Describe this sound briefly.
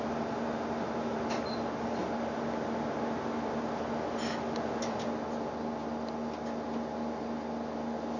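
A steady mechanical hum with a few faint clicks.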